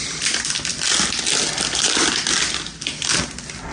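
Foil wrapper of a Pokémon trading card booster pack crinkling in several irregular bursts as it is pulled open by hand.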